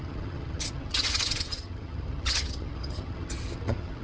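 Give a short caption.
2K clear-coat aerosol can spraying in short hisses.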